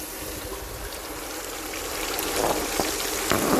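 Water jetting from a highbanker's spray bar and rushing down its aluminium sluice over the mat, running on a single 1100-gallon pump: a steady splashing rush that grows louder in the second half.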